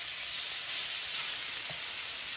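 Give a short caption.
Fish fillets frying in a pan, a steady sizzle.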